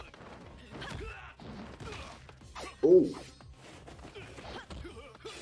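Fight-scene soundtrack of a TV episode playing fairly quietly: scattered hits and knocks of a brawl.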